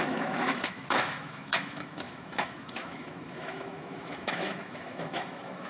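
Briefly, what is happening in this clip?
Skateboard wheels rolling on pavement, with sharp clacks of the board's tail popping and the board landing.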